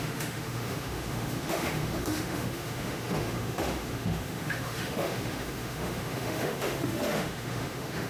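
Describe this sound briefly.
Shrimp deep-frying in a wok of oil, a steady sizzle, with a metal slotted turner clinking and scraping against the wok now and then as it stirs them.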